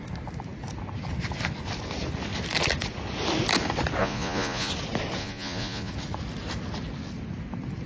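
Wood campfire crackling with small scattered clicks, with two sharper clicks about two and a half and three and a half seconds in, and fabric rustling as a cloth utensil pouch is handled near the end.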